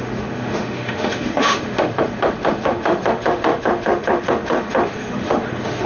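Cleaver chopping an onion on a plastic cutting board: a fast, even run of knocks about five a second, thinning out to a few single strokes near the end.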